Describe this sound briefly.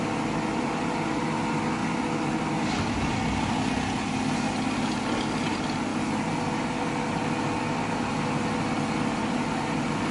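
Plasser & Theurer 09-32 CSM track tamping machine working.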